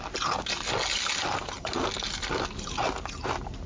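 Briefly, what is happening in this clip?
Close-miked biting and chewing of frozen ice cream: a dense run of crunching and crackling mouth sounds, with louder bouts now and then.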